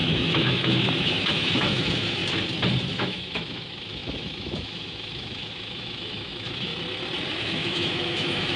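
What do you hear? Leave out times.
Tractor engine running while it pulls a stone picker, with stones clattering and rattling through the machine over a steady hiss.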